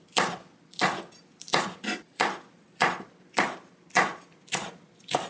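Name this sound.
knife chopping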